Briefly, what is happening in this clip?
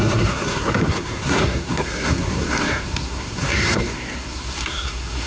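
Irregular knocks, clicks and rustling from handling car interior trim and the rubber door seal.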